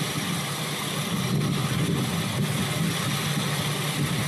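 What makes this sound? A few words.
engine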